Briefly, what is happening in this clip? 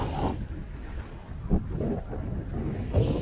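Skis hissing and scraping through soft snow, swelling louder with each turn, with wind on the microphone and a few short knocks.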